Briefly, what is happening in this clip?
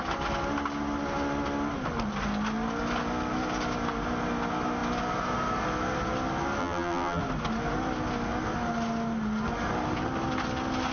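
Inside the cabin of a Mk II Ford Escort rally car at full speed on gravel: the engine runs high in the revs, its pitch dropping and climbing again at gear changes a few times, over a constant rush of tyres on loose gravel with stones clicking against the bodywork.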